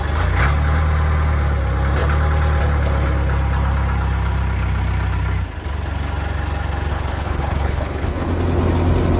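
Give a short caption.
Tractor engines running steadily as the tractors drive, first a front-loader tractor.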